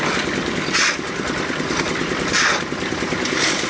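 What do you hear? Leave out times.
Concrete mixer's engine running steadily.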